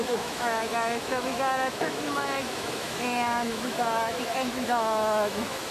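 A steady, loud rushing noise, like running water or an air blower, that starts suddenly, with a person's voice over it.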